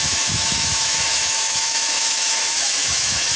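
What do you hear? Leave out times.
Handheld plasma cutter cutting steel plate at 75 psi and 38 amps. A few knocks come first.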